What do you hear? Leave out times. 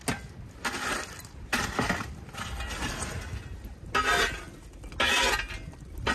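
Glowing charcoal embers scraped and pushed across the stone floor of a clay wood-fired oven with a wooden-handled metal scraper.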